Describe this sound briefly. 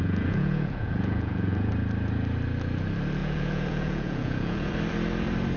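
Snowmobile engine running under way, its pitch rising and falling again and again as the machine speeds up and slows down.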